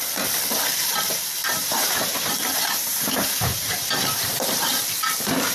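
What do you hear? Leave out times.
Long metal slotted spoon scraping and clicking against the side and bottom of a metal pot, stirring potato chunks into frying masala, with sizzling underneath.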